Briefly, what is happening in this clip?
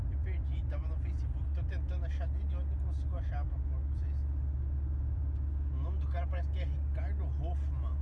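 Steady low drone of a car's engine and tyres heard from inside the cabin while driving, with a man's voice speaking now and then.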